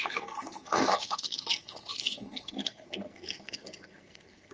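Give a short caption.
Push lawn sweeper's brushes and gears giving a fast, irregular clatter as it is wheeled over the lawn.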